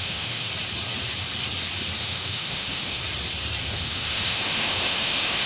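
Butter and marinated chicken pieces sizzling in a non-stick frying pan on low heat, a steady hiss. It grows louder about three and a half seconds in as another marinated piece is laid into the hot butter.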